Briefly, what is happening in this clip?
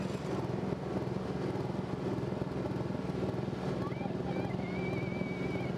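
Several gasoline lawn mower engines, walk-behind push mowers and riding mowers, running together in one steady drone.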